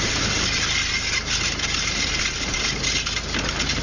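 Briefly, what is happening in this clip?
Ford Model T four-cylinder engine running steadily as the railcar rolls along the rails, with its steel wheels clicking over the track.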